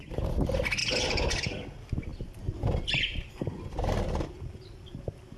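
Budgerigars chirping in a few short bursts, over a run of light knocks and clicks.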